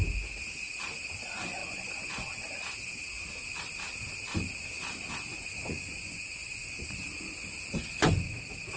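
Steady chorus of forest insects at several fixed high pitches, with scattered faint knocks and one sharp click about seven and a half seconds in.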